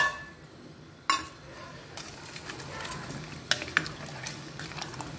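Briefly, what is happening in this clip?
A steel bowl clinks against an aluminium cooking pot a few times as spices are tipped in.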